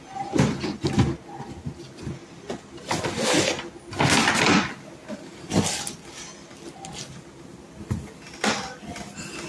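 Hair being handled close to the phone's microphone: a few irregular rustles and brushes, loudest about two and a half to four and a half seconds in.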